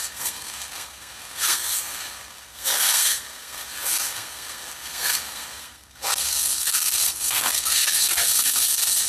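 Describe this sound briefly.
Clear plastic wrapping crinkling and rustling in irregular bursts as it is pulled off a potted tree.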